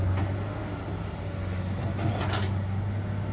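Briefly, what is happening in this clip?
Komatsu PC200-8M0 hydraulic excavator working, its diesel engine running steadily with a faint steady whine over the low hum.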